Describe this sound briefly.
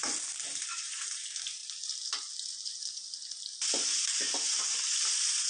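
Sliced onions, lemongrass, green chillies and spices sizzling in hot oil in a stainless steel wok, stirred with a metal spoon that scrapes and knocks against the pan.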